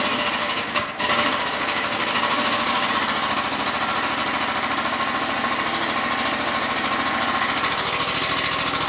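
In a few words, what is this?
lawn mower engine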